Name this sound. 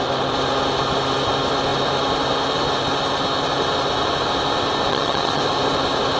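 motorcycle engine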